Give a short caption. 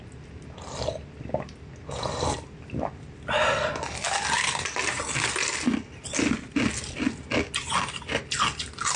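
Close-miked mouth sounds of a person biting and chewing pieces of a green translucent jelly sweet: a dense run of quick clicks.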